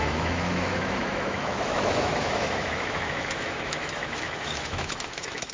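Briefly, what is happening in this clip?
Old canvas-covered military truck's engine running as it drives up, its pitch rising and falling.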